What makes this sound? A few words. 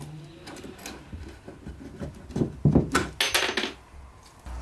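hammer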